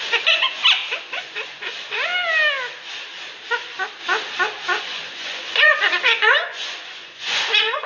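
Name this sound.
parakeet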